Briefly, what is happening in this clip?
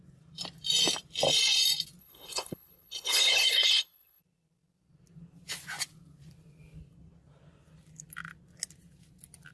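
Hammer blows on a steel chisel and the rusted metal fittings of a sword's grip.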